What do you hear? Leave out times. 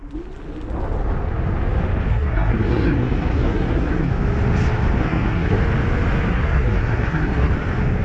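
MS Energy X10 electric scooter riding over asphalt: heavy wind and road rumble on the microphone.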